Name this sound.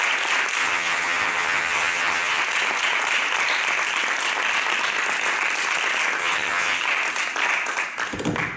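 applause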